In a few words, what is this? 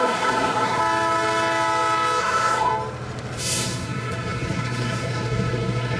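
freight train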